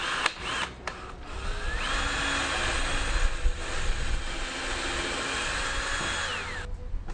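Ryobi cordless drill running into the wood of a 2x lumber hive body: a couple of short trigger pulls, then one long steady run that spins up about one and a half seconds in and winds down near the end.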